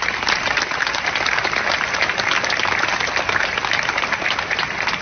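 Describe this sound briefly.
Large crowd applauding.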